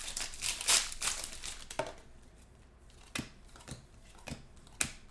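Foil trading-card pack crinkling and tearing open by hand, then from about one and a half seconds in, sharp snaps about twice a second as the cards are flicked through one by one.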